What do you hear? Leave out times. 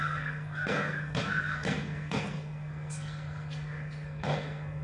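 Crows cawing repeatedly over a steady low hum, with sharp knocks cutting through.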